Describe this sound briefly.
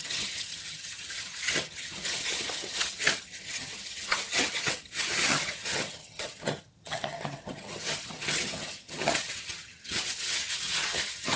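Plastic bubble wrap crinkling and rustling as it is handled and pulled off a camera, an irregular run of crackles with brief pauses.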